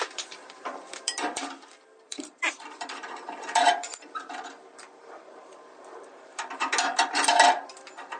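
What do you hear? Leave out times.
Hand wrenches clinking and scraping against the steel U-bolts and leaf-spring hardware of a pickup's rear axle as the rusty bolts are loosened: irregular bursts of sharp metallic clicks with brief ringing.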